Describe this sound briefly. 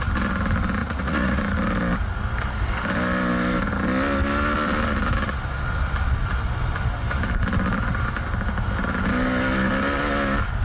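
Kawasaki KDX220 two-stroke single-cylinder dirt bike engine under riding load, its pitch climbing in repeated rising sweeps and dropping back as the throttle is worked, with a constant low rumble beneath it.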